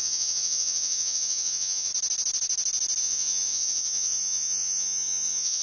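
A cicada singing: a loud, continuous high-pitched buzz made of very rapid pulses. About four seconds in, the pulsing smooths into a steadier buzz for a moment before the pulses return.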